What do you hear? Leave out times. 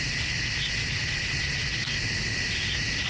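Outdoor insect chorus: a steady high-pitched trilling with short, higher chirps now and then.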